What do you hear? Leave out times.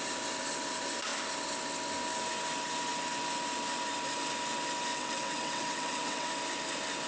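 Electric sample coffee roaster (ROEST) running mid-roast: a steady fan whir with a constant hum.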